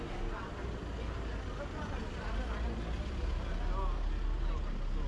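Busy street ambience: a steady low rumble of car engines creeping past at close range, growing stronger about halfway through, with people talking in the background.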